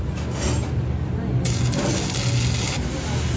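Truck repair workshop sounds: a steady low machine hum, a stretch of hissing through the middle, and light metal clinks.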